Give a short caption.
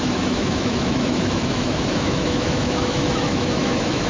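Multi-colour rotogravure printing press running in production: a loud, even machine noise with a constant hum underneath.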